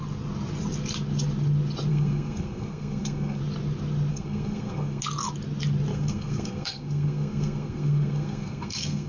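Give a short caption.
Close-miked chewing of soft, wet food (rice with spinach curry and puri), with many short wet mouth clicks and smacks scattered throughout.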